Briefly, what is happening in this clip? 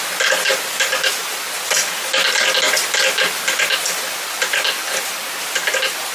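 Homemade kinetic sculpture's mechanism clicking and clacking irregularly as its weighted arms swing and spin.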